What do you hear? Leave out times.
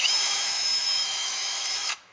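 Milwaukee cordless drill drilling at a cabinet side through a steel support bracket, in two runs of a steady high whine.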